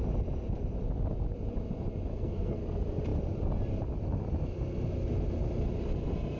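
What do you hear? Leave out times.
Motorcycle ride heard from a helmet-mounted camera: heavy wind buffeting on the microphone, with the Suzuki V-Strom's V-twin engine running underneath.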